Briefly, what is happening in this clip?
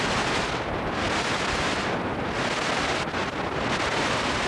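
Steady static hiss from blank videotape after the recording ends.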